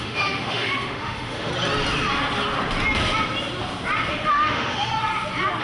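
A small audience of adults and children chattering and calling out over one another; no single voice stands out.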